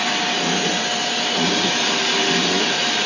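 Sandblasting cabinet in use: compressed air and abrasive blasting from the hand-held nozzle give a loud, steady hiss, with a thin steady tone running underneath.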